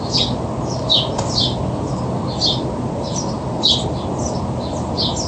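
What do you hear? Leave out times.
House sparrows chirping.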